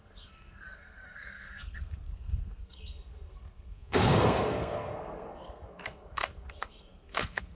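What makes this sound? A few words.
rifle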